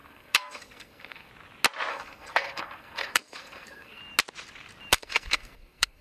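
A string of sharp shots from a Rossi Model 62 .22 rimfire pump-action rifle: about eight cracks, mostly less than a second apart.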